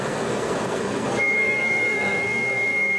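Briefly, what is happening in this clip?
E5 series Shinkansen running noise heard inside the passenger cabin: a steady rumble and rush of wheels and air.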